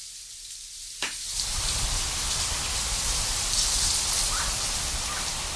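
Wind rustling through dry hillside grass, with a low wind rumble underneath. It starts thin and swells after a brief falling whoosh about a second in. A few faint short chirps come later.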